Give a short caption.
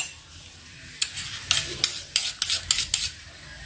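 Metal spoon stirring chicken pieces in a wet egg-and-flour batter, clinking and scraping against the bowl in a quick, irregular run of clicks, with a couple of short pauses.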